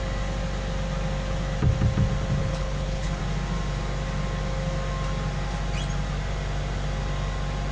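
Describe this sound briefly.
Steady background hum with a few fixed low tones under an even hiss, like an appliance or ventilation running.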